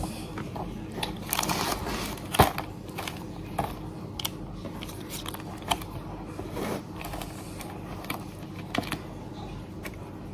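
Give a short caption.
Close-up eating sounds of a person eating noodles: chewing and slurping, with a few sharp clicks scattered through.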